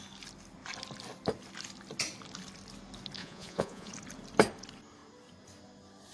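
Wet squelching and smacking of bare hands mixing raw prawns through a thick masala paste in a glass bowl, with a few sharper smacks, the loudest about four seconds in; it goes quieter near the end.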